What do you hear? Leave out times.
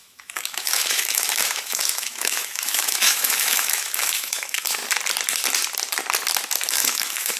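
A sealed packet of Hảo Hảo instant noodles being squeezed and crushed by hand.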